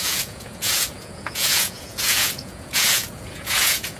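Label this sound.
strokes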